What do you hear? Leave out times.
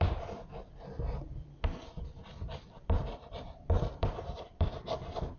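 Chalk writing on a chalkboard: a faint, irregular run of short taps and scratches as the chalk forms letters.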